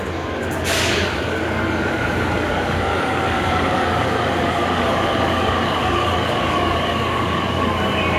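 Electric commuter train running through a station: a short sharp hiss about half a second in, then a steady rumble with a whine that slowly slides down in pitch, and high steady tones joining near the end.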